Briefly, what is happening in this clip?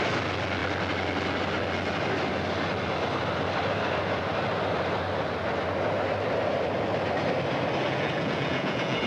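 Diesel freight locomotives passing with a steady low engine drone that grows louder.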